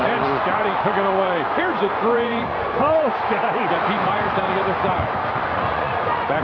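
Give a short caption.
Basketball game broadcast sound: steady arena crowd noise with voices over it and a ball bouncing on the court.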